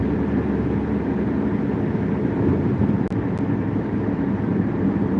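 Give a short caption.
Road noise inside a moving car on a highway.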